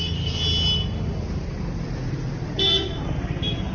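Street traffic with vehicle horns: a horn sounds in the first second and a short, loud honk comes about three seconds in, over a steady low traffic rumble.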